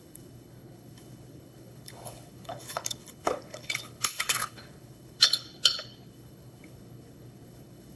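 Glass mason jar and its metal screw lid being handled: a run of taps and clinks, two of them ringing briefly past the middle, over a low steady hum.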